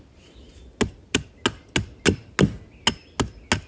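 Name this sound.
hatchet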